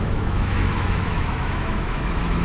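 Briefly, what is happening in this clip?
Audi A3 8P's turbocharged TFSI four-cylinder engine accelerating hard, heard from inside the car over steady road noise.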